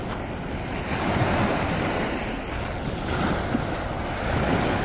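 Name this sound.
sea waves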